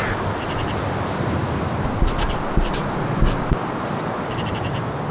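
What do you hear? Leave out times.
Pen scratching on a paper notepad in short strokes over a steady background hiss.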